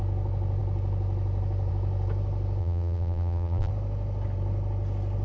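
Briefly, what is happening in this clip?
Diesel engines of a JCB backhoe loader and farm tractors running steadily at idle, with a few scattered sharp knocks.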